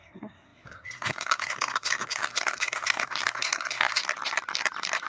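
Aerosol spray-paint can being shaken, starting about half a second in, with a fast, continuous rattle of its mixing ball.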